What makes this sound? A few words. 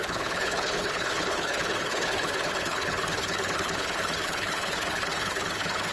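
diesel engine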